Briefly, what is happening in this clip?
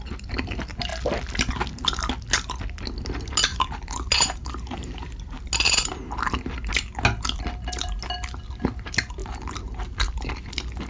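Close-miked eating: chopsticks tapping a glass dish, and cold yeolmu (young radish kimchi) noodles slurped and chewed with crunchy bites.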